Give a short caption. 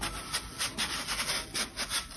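Knife cutting through a watermelon, heard as faint, crisp clicks and scrapes.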